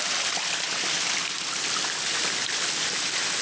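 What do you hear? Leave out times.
Swollen, muddy floodwater rushing over stones: a loud, steady wash of water.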